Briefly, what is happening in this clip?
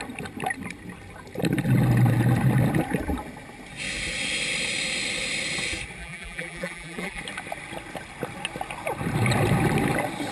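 Scuba diver breathing through a regulator underwater.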